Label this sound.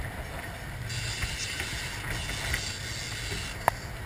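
boat engine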